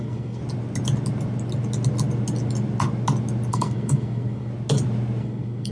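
Typing on a computer keyboard: a quick run of key clicks as a username and password are entered, then a few louder separate clicks, over a faint steady low hum.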